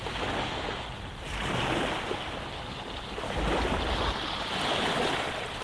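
Small waves washing up on a sandy beach, the surf swelling and easing in repeated washes.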